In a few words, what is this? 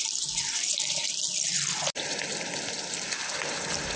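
water tap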